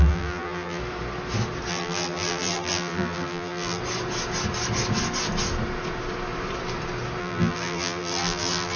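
A single low thump just after the start, followed by two runs of rhythmic scraping or rubbing strokes at about three to four a second.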